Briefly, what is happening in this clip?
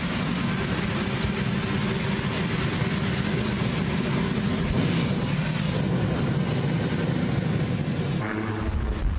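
Marine One, a Sikorsky VH-3D Sea King helicopter, running on the lawn with its turbines and rotors turning: a steady engine and rotor noise with a high whine.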